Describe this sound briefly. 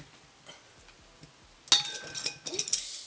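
A metal winged corkscrew being worked into a wine bottle's cork: faint clicks.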